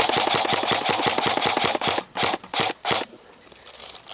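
Airsoft rifle firing a rapid automatic burst of sharp cracks for about two seconds, with a steady whine under the shots. Three louder single shots follow, and it stops a little over three seconds in, as covering fire.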